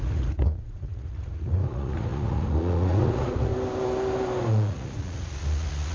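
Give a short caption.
Jet ski engine running under way, its pitch rising and falling several times as the throttle is opened and eased, with water rushing and spraying off the hull.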